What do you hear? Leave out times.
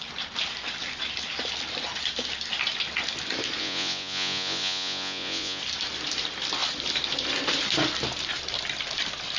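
A litter of four-week-old Gordon Setter puppies eating together from a shared dish: a continuous wet crackle of many small lapping, smacking and chewing sounds.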